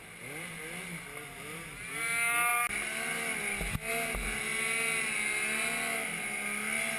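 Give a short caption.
Stock Yamaha Nytro snowmobile's four-stroke three-cylinder engine working hard in deep powder, its revs rising and falling with the throttle.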